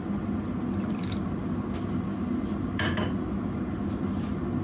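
Water poured from a glass measuring jug into a frying pan of mince sauce, over a steady low hum. About two and a half seconds in come two sharp knocks in quick succession, typical of the glass jug being set down on the counter.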